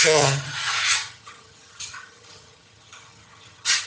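Metal spatula scraping decorative putty onto a tiled wall: a loud scraping stroke in the first second, then softer brief strokes about two seconds in and near the end, as the putty is pressed and compacted rather than skimmed off.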